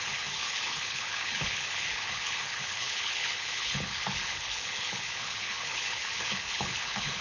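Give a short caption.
Chicken feet sizzling in a frying pan as they brown in soy and oyster sauce, stirred with a spatula that knocks against the pan a few times.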